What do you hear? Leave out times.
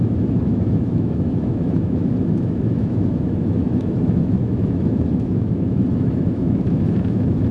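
Steady low rumble of an Airbus A320's engines and airframe heard from inside the passenger cabin as the jet rolls along the ground.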